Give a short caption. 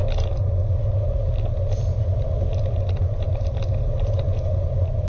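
Steady, loud rumble of wind and tyre-on-tarmac road noise picked up by a camera mounted on a moving bicycle, with a faint tick or rattle now and then.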